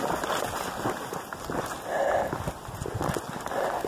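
Footsteps crunching irregularly on rocky, gravelly ground, with brush scraping against legs and clothing while walking slowly through dense sagebrush.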